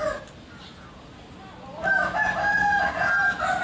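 A rooster crowing once: one long, drawn-out crow starting about halfway in.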